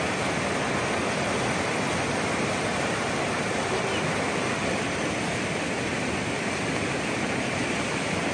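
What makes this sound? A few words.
floodwater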